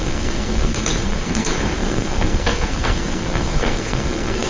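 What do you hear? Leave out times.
Computer mouse clicking: a string of short, sharp clicks, several of them in quick pairs, against faint room hiss.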